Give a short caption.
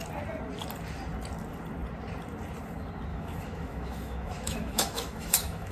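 Fingers mixing rice and curry on steel plates, with a few sharp clinks of a small steel bowl against a steel plate.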